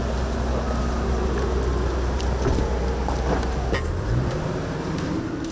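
A car's engine running, a steady low rumble whose pitch rises about four seconds in, with a few sharp clicks, the loudest near the middle; the sound fades towards the end.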